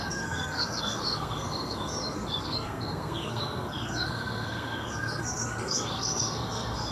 Contención Island Day 78 outer north - Walking to the sounds of Contención Island Day 78 Tuesday March 23rd
The Poplars Roseworth Crescent The Drive Church Road
Alarm train siren car plane saw
I feel pressed
to the back of the churchyard
Tumbled headstones
graves grown with inadvertent pollards
air of half-managed neglect
Blackbird drops from bush to grass
crow takes a beak of straw
dunnock sings